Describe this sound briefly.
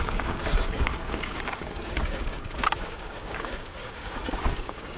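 Mountain bike descending a rocky forest trail: tyres rolling over dirt, roots and stones with a dense clatter of sharp knocks and rattles over a heavy low rumble.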